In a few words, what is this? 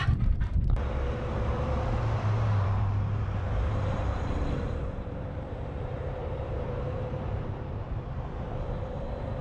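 truck engine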